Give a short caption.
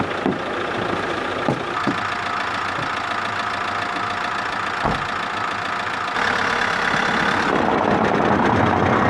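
Fiat Ducato camper van's engine idling steadily, with occasional light knocks and scrapes from a snow brush clearing the windscreen.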